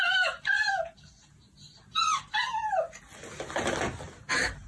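An animal's four short high-pitched cries, each sliding down in pitch, in two pairs about two seconds apart, followed by scraping and rustling.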